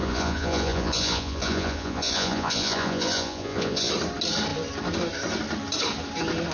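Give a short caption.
A metal slotted spatula scraping and stirring chopped garlic and shallots around a wok, with the steady sizzle of them frying in oil. The scrapes come in quick, irregular strokes throughout.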